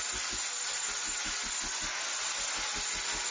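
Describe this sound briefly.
Electric angle grinder running against a concrete wall, a loud steady grinding that prepares the wall surface for waterproofing.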